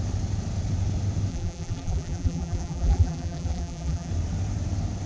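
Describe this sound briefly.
Lockheed P-38 Lightnings' twin Allison V-12 engines running on the ground at warm-up, several aircraft together in a loud, steady drone with a deep hum underneath.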